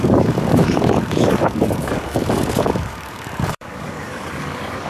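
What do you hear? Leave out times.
Road bicycle rolling over a paved promenade, with irregular rattles and knocks from the bike.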